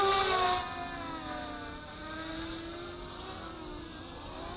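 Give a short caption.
XK X251 Whirlwind brushless quadcopter's motors and propellers whining in flight, the pitch wavering up and down as the throttle changes.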